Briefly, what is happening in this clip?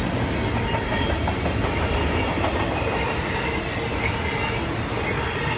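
A long intermodal freight train of double-stack container and trailer cars passing, with a steady rumble of steel wheels on rail. Over it run scattered clicks and a faint, high, steady wheel squeal.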